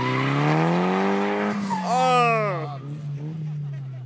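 Nissan S13 drift car sliding through a corner. The engine revs climb and then drop back. About two seconds in, a loud tyre squeal sweeps down in pitch for about a second, then the engine settles to a steady note.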